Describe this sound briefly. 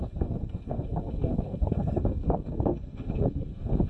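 Wind buffeting the microphone on a small open fishing boat on a lake.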